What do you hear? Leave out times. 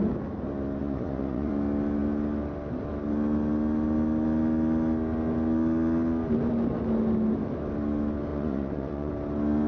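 Yamaha R1's inline-four engine through an Akrapovic exhaust, pulling up through the gears.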